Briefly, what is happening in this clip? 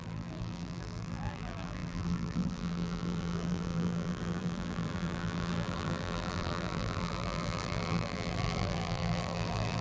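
Light aircraft engines running on the ramp, a steady drone with a high whine that slowly rises in pitch. After a cut, the same engines are heard from inside the cabin, louder and steadier.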